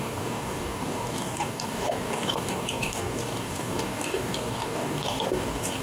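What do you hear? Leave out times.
Chewing and biting raw shark sashimi: many short, irregular mouth clicks and smacks.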